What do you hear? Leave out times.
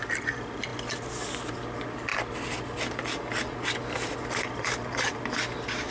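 A plastic telephone handset and its metal and plastic parts being handled: scattered small clicks, taps and rubbing.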